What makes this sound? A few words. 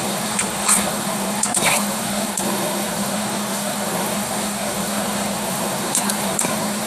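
computer mouse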